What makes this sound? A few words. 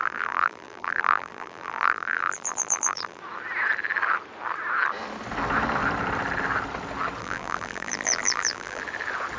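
frog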